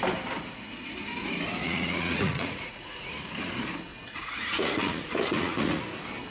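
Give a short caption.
Small electric motor of a remote control car whining in uneven spurts that rise and fall in pitch as the car is driven and steered, with scraping and sharp knocks and clatter as it moves about.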